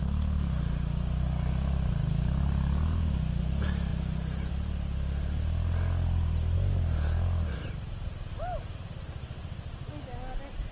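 A faint, low engine idle hum that cuts off about seven and a half seconds in. After it, a couple of faint, short, high chirps.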